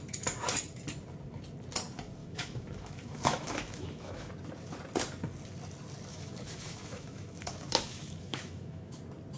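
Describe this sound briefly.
Hands handling cardboard hockey card boxes, with scattered light taps and knocks.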